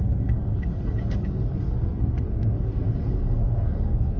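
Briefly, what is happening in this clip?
Steady low road and engine rumble heard inside a moving car's cabin.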